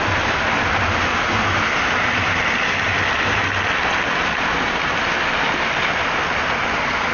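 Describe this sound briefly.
Steady hiss of heavy rain.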